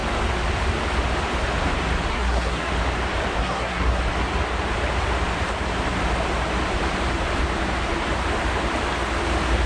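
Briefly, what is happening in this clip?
Steady rush of a shallow creek running over stones.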